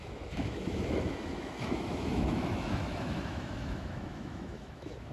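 Small waves breaking gently on a sandy shore: a steady wash of surf that swells about a second in and then eases. Wind rumbles on the microphone.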